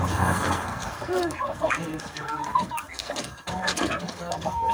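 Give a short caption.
A flock of hens clucking, with short scattered calls.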